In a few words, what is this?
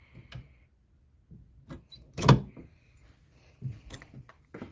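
train controls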